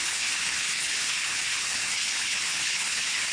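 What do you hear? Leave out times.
Natural gas under pressure jetting from a gas wellhead's side outlet where the blanking plug has burst: a loud, steady, high hiss that never lets up.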